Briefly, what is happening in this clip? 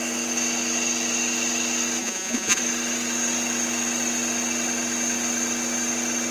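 CNC wood lathe running its finishing cut on a wooden spindle: a steady multi-pitched motor hum with a thin high whine and the hiss of cutting.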